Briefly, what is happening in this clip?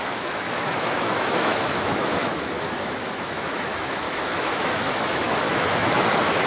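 Ocean surf: waves breaking and washing up the beach, the rush of water swelling and easing several times.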